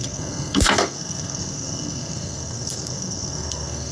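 An old CD being broken by hand into shards: a quick run of sharp plastic cracks about a second in, then a couple of faint clicks. Crickets chirp steadily in the background.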